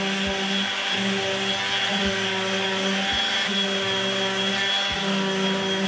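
Random orbital sander running on a wooden board, starting abruptly just after the start with a loud, steady whir whose pitch wavers slightly about once a second as it is worked across the wood.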